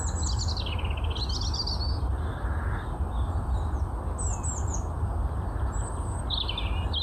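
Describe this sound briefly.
Small birds chirping and singing in short, scattered phrases over a steady low rumble.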